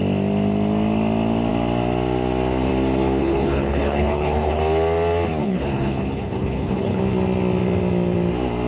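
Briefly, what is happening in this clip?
Suzuki Satria FU single-cylinder four-stroke engine, bored up to 200cc, pulling through the gears as the bike accelerates.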